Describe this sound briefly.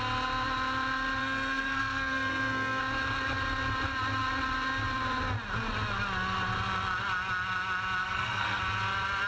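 Racing kart engine heard from onboard at full throttle, its pitch climbing steadily up the straight.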